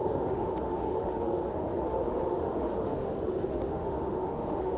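Steady low snowstorm wind, an even rushing noise with no gusts rising or falling.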